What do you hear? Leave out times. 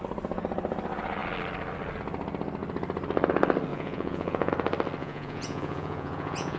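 Small DC motor of a homemade soda-can RC helicopter spinning its rotor.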